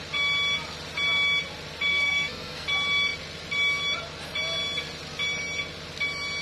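Vehicle reversing alarm beeping evenly, a little more than once a second, over the steady low hum of diesel engines running.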